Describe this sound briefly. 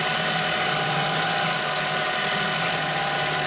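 CNC milling machine with a half-inch wood router bit at about 1500 rpm, cutting a pocket in a block of composite plastic. It runs steadily, with several constant whining tones over the noise of the cut.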